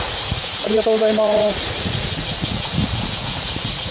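Insects chirping in a steady, rapid, high-pitched pulse, with a brief spoken phrase about a second in.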